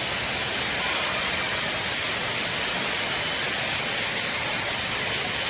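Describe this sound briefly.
Tropical forest ambience: a steady, unbroken rushing hiss with a continuous high-pitched drone of insects above it.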